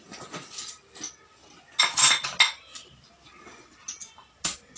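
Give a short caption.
Chunks of slate stone being handled and set into a glass bowl, clinking against the glass and each other in irregular bursts.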